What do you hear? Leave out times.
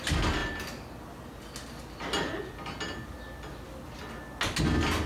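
A house front door and its metal security screen door being opened and shut, heard as a run of knocks and rattles.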